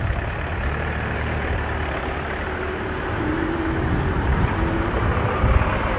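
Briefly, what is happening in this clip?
Cars driving slowly past one after another, their engines running at low revs with a steady low sound.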